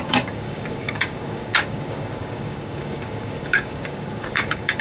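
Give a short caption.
Sharp, irregular clicks and taps of painted pressed-steel toy truck parts being handled and fitted together, about a dozen over a faint steady hum.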